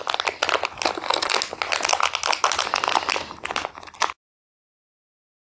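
Metallised anti-static bag crinkling as it is opened by hand: a dense run of crackles that stops abruptly about four seconds in.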